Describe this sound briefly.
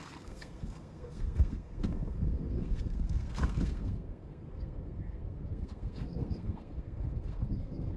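Monofilament cast net handled, thrown and hauled back from the deck of a skiff.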